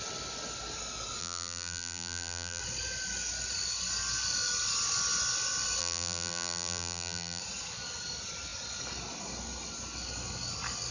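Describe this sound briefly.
Homemade quadcopter hovering just above the ground: its four motors and propellers give a steady high whine over a hiss of rushing air, the pitch wavering up and down as the motor speeds keep shifting.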